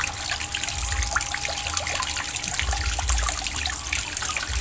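Water trickling steadily in a fish pond, with many small scattered ticks and splashes at the surface.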